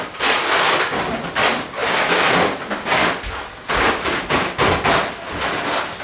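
Twisted latex modelling balloons squeaking and rubbing against each other and against hands as a balloon-flower arrangement is turned and adjusted, in a series of short irregular rubs.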